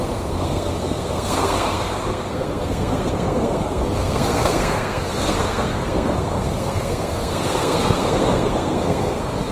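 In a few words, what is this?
wind and water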